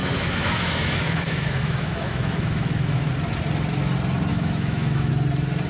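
An engine running steadily with a low hum, with a few brief clicks over it.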